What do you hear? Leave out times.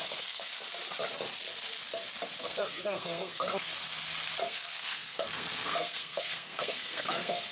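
Vegetables stir-frying in a hot wok over a gas burner: loud, steady sizzling, with the metal ladle clanking and scraping against the wok.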